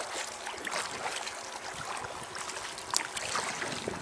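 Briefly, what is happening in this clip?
Small waves splashing and slapping against a kayak hull in irregular bursts, over a steady hiss of wind on the water.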